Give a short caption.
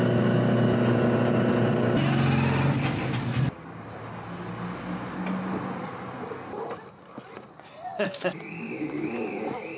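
Classic Mini's engine running on the road, rising in pitch as it pulls away and later holding a steady cruising note.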